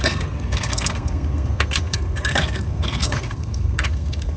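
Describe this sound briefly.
Coins being fed into a drink vending machine's coin slot and handled at its coin return lever, giving many short metallic clinks and clicks spread irregularly through the stretch.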